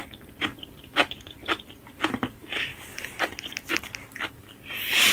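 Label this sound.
chewing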